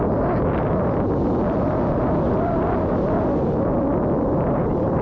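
Strong wind buffeting the microphone, a loud, steady rumbling rush with a wavering mid-pitched tone running through it.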